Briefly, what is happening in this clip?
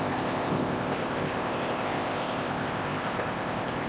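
Steady outdoor city noise: a continuous wash of traffic and street sound with no single event standing out.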